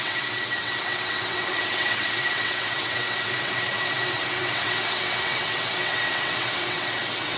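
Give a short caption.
Boeing 757's twin jet engines running at taxi power as the airliner rolls toward the runway.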